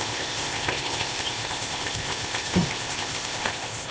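Chicken curry sizzling and bubbling steadily in its pot, a fine crackle in the gravy, with a light click near the end.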